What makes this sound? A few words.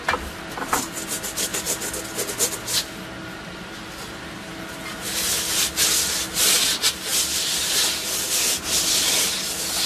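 scrubbing sponge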